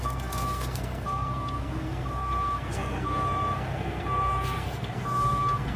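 A truck's backup alarm beeping about once a second, each beep a single steady tone about half a second long, over the low rumble of an idling diesel engine.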